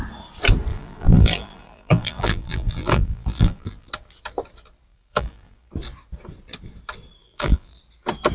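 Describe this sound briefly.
A detailing brush and a microfiber towel working on a car's interior plastic trim.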